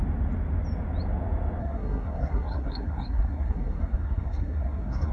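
Airbus A320neo-family airliner on approach with its gear down, its jet engines a steady low rumble. Small birds give short rising chirps in a few groups, about a second in, midway and near the end.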